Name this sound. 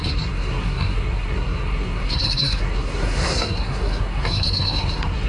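insects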